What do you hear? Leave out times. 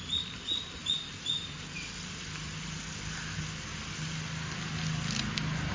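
Chana dal and mustard seeds sizzling in hot oil in an aluminium pot over a wood fire, a steady hiss with scattered sharp pops.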